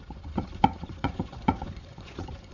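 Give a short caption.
Hamsters running in clear plastic exercise wheels.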